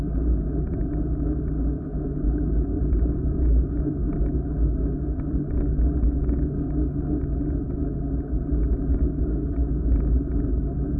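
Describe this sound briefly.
Steady low rumble of riding along a paved path.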